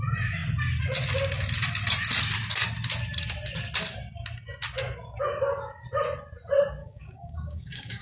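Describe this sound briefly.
Domestic cat chewing dry kibble, crisp crunching in bursts with short pauses. Short animal calls sound in the background.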